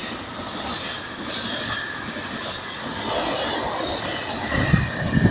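Freight train wagons rolling past close by: a steady wheel-on-rail rumble with a faint high squeal. About four and a half seconds in, a few loud low thuds come as the last wagons go by, and then the sound falls away as the train moves off.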